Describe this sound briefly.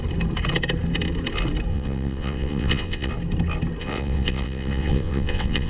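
Pedal go-kart rolling over grass and dirt: a steady rumble and rattle from its wheels and frame as it is pedalled.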